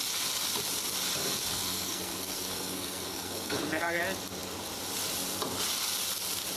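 Vegetables and meat sizzling and hissing in a hot carbon-steel wok on a gas burner, stirred with a metal ladle.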